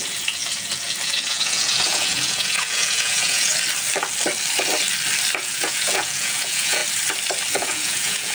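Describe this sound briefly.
Chopped garlic, sliced onion and green chillies sizzling steadily in hot oil in a frying pan. A metal spoon clicks and scrapes against the pan as the mixture is stirred.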